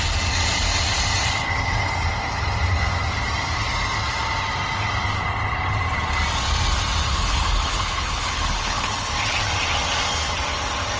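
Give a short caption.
Small electric motors and gearing of a motorized LEGO Technic 8043 excavator whining as they drive its arm, boom actuators and slewing, the pitch shifting as each function starts and stops.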